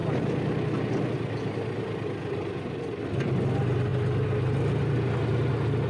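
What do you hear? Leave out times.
John Deere 5405 4WD tractor's three-cylinder diesel engine running as the tractor drives along, heard from the driver's seat.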